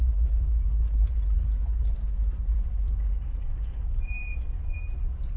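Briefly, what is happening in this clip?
Volkswagen Kombi van driving slowly through town, a steady low road-and-engine rumble.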